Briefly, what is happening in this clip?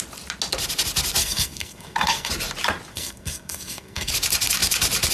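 Ink blending tool loaded with Distress Oxide ink rubbed quickly back and forth over the edges of a small cardstock piece, inking its sides: a fast scratchy rubbing in several spells with short pauses between them.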